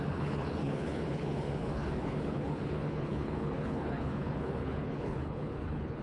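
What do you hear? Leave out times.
A motorcycle engine idling steadily close by, an even low-pitched note that does not rev.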